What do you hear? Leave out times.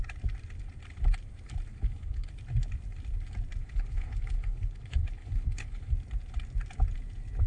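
Underwater sound picked up by a submerged action camera: a low, fluttering rumble of water moving against the camera, with many scattered sharp clicks and crackles.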